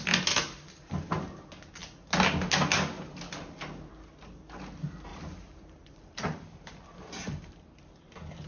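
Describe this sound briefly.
A clear plastic sheet crinkling and crackling in irregular bursts as it is peeled by hand off the top of a plastic bucket.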